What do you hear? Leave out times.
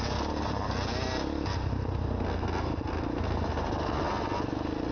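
Quad bike engines running hard, heard from on board one of the quads, the near engine revving up and down over and over as it races, with other quads' engines close around it.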